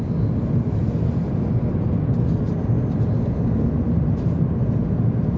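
Steady low rumble of a Hokuriku Shinkansen train heard from inside the passenger cabin as it rolls slowly along the station platform.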